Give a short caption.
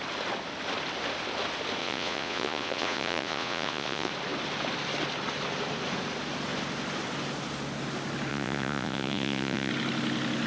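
Inboard engine of a vintage mahogany runabout running at speed over rushing water and spray.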